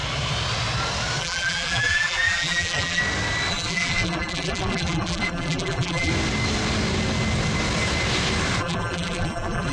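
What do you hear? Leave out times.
Boeing 747 freighter's four jet engines whining and rumbling at low thrust.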